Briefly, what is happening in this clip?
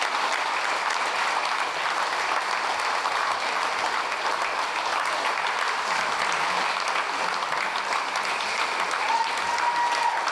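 Theatre audience applauding steadily, a dense wash of many hands clapping.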